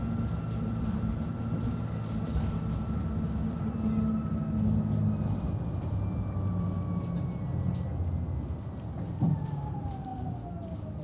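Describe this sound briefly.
Cabin sound of a Marcopolo Attivi Integral electric bus on the move. The electric traction motor's whine rises in pitch and holds as the bus gathers speed.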